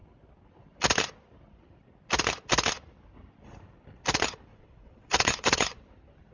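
Canon EOS 5 film SLR body releasing its shutter and mirror, a sharp mechanical clack each time. It fires as a single release, then a pair of clacks about a third of a second apart, then another single, then another pair.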